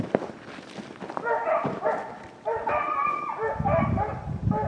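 Beagles baying while running a rabbit: a string of short, pitched bawls starting about one and a half seconds in, several voices overlapping. Before them, footsteps in snow.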